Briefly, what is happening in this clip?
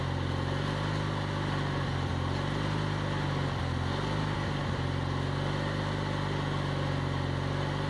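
Riding lawn tractor engine running at a steady speed with a rototiller engaged.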